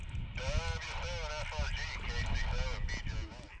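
A high-pitched voice making wordless, rising-and-falling sounds for about two seconds, starting about half a second in, over a steady low wind rumble on the microphone.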